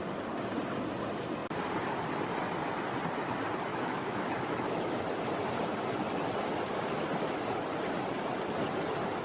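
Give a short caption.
Rushing water of a rocky mountain stream spilling over a small cascade between boulders: a steady, even rush that jumps in level a few times.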